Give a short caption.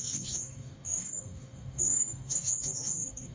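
Blue-crowned hanging parrot (serindit) calls, given as a female's: short, very high-pitched chirps, some single and some in quick rattling clusters, repeated irregularly throughout. A lure call meant to draw in males.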